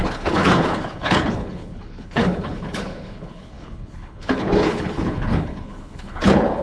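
Scrap being lifted, tossed and stacked onto a truck bed: a run of loud bangs and clattering knocks, about half a dozen spread over several seconds.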